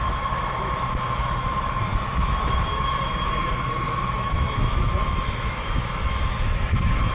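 Distant B-52 bomber's eight turbofan jet engines running with a steady high whine over a low rumble. Wind buffets the microphone with irregular low thumps.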